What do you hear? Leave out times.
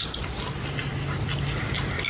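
Buttered microwave popcorn being chewed with soft crunches and crackles.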